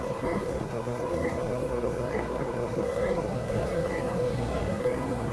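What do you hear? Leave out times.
Operating-room background.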